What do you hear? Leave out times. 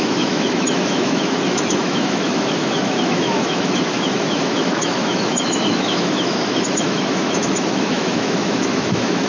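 Steady rush of a waterfall on a salmon river. A bird's faint rapid call comes and goes, and sharp high clicks are scattered through it.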